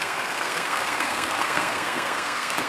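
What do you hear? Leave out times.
Several Hornby OO-gauge model trains running together round a layout: a steady whirr of small electric motors and wheels rolling on the track, with a few sharp clicks.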